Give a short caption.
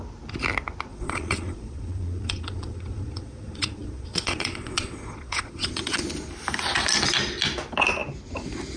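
Small plastic model-kit parts handled and fitted together by hand: scattered light clicks, taps and scrapes of plastic on plastic and on the cutting mat.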